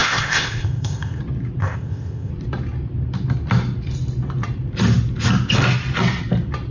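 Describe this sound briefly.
Metal hardware clinking and rattling.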